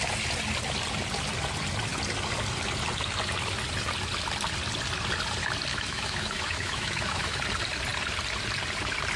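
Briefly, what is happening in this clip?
Shallow water trickling and running over sandstone rock in a small waterfall.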